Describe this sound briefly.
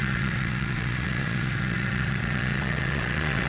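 1974 Ducati 750GT's air-cooled 90-degree V-twin running under way through stainless steel Conti replica exhausts, with wind noise.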